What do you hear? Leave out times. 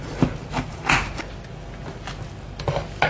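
Knife cutting a baked lasagna into portions: scattered scrapes and knocks as the blade goes through the cheese crust and meets the bottom of the baking dish.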